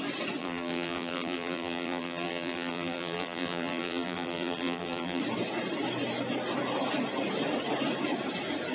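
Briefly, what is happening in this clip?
A steady engine hum.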